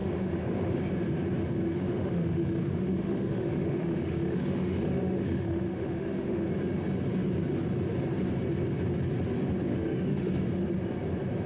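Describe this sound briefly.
Moving passenger train running along the track: a steady rumble of wheels on the rails with a constant low drone.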